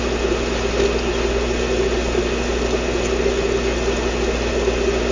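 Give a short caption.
Steady mechanical hum of aquarium equipment, a constant drone with a few fixed tones and no change in level.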